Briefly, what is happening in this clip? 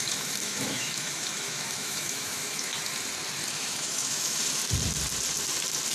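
Sliced onions sizzling in hot oil in a metal pot.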